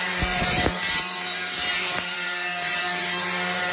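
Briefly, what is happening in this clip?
Shijing 9063 automatic tile-cutting rail saw running steadily, its motor humming in a set of held tones while the factory diamond blade cuts through a porcelain stoneware slab.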